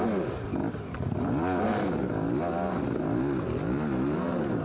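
Yamaha YZ125 two-stroke dirt bike engine climbing a steep dirt hill, its revs rising and falling in quick repeated surges as the rider works the throttle.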